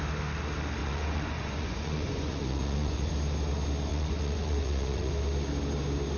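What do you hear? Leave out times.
Cessna 208 Caravan's PT6 turboprop engine and propeller running steadily while the plane taxis, heard from outside the aircraft, with a thin steady high whine over a deep drone.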